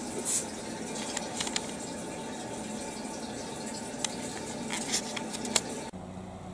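Toilet refilling just after a flush: a steady rush of water into the bowl and tank with a few faint drips. Near the end it gives way to a quieter low steady hum.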